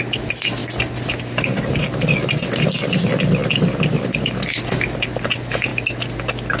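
A cat licking paste treat from a squeeze packet: faint, irregular wet licking and mouth clicks, with a few louder smacks about a half, two and a half and four and a half seconds in.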